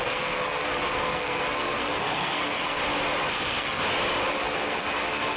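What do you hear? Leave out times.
Steel-rebar induction heating line running: a loud, steady machine noise with faint steady hums in it.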